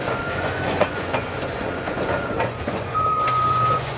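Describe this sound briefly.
Cat D11 large dozer working with a reversing alarm beeping steadily.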